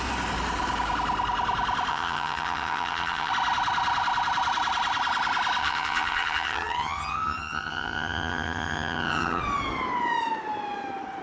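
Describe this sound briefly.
Police car siren sounding on the move.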